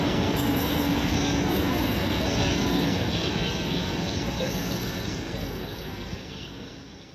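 Rumble of an electric passenger train running on the track as it moves away, fading steadily and dying out at the end.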